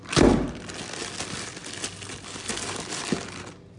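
A single loud knock about half a second in, then a plastic food bag crinkling and rustling for about three seconds as it is handled.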